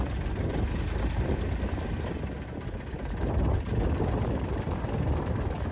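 Eicher 480 4WD tractor's diesel engine running steadily as it pulls a Shaktiman rotavator through wet paddy mud, with a brief louder surge about three and a half seconds in.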